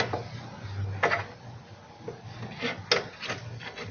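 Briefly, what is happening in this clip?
Hands fitting wire terminals and the plastic start relay back onto a refrigerator compressor: several sharp clicks and snaps of the connectors among rubbing and rustling.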